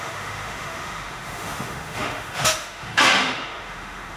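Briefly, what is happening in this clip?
A few loud knocks.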